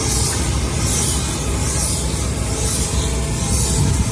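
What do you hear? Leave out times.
Fendt Rotana Combi baler-wrapper running behind its tractor, wrapping a round silage bale.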